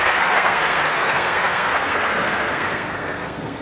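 Arena audience applauding a cleanly landed acrobatic series on the balance beam, loudest at the start and slowly fading.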